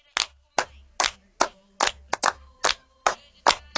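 Isolated percussion track: about ten short, sharp, dry hits at an even pulse of roughly one every 0.4 s, with two coming close together near the middle.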